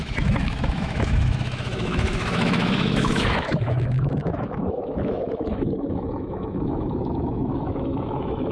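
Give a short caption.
Outboard motor of a small skiff running steadily on the water.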